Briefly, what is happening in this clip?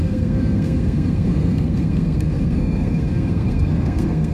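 An Airbus A320's jet engines heard from inside the cabin, spooling up for takeoff: a deep roar with a whine that rises in pitch.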